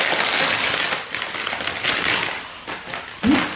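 Potato chip bag being pulled open and crinkled in the hands: a dense crackling that is loudest at first and fades out over about three seconds.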